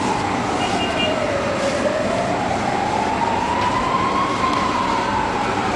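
Emergency vehicle siren wailing, its pitch slowly rising and falling in long sweeps, over a steady background hiss.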